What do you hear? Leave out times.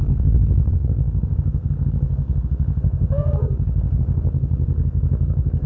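Kawasaki Ninja 650 parallel-twin engine breathing through an Arrow aftermarket exhaust, running steadily while riding.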